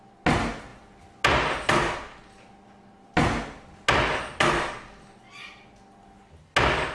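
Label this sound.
door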